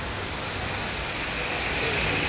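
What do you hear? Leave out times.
City road traffic: car engines running close by in a line of queued cars, with a steady low rumble.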